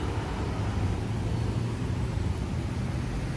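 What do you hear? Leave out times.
City street traffic: a steady, continuous rumble of car and bus engines passing.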